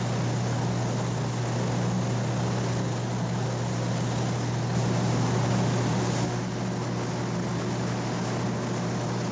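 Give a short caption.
Compressed-air spray gun with a gravity-feed cup spraying etch primer onto bare steel: a steady hiss of air and atomised paint over a constant low drone.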